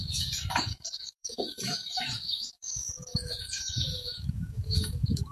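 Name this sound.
bird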